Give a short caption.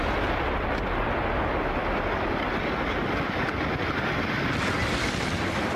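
A large gunpowder explosion blowing a building apart.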